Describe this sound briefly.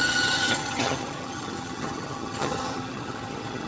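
Marvel MV460 vertical band saw cutting rectangular steel tubing under coolant, a steady high-pitched ringing whine over the machine's running hum.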